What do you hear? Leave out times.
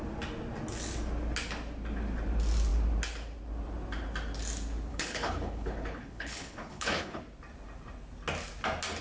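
Hand ratchet clicking in short runs, the sound of transmission valve body bolts being run down and torqued, the wrench set at about 70 inch-pounds.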